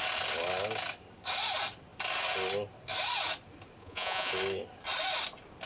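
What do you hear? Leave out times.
High-capacity M4 airsoft magazine being wound by its thumb wheel, the ratchet clicking rapidly as the feed spring is tensioned.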